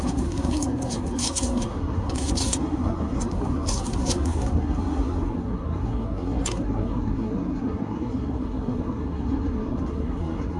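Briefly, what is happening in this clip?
Steady road and engine rumble inside a moving Jeep Wrangler's cabin, with a few short slurping sips through a juice-box straw.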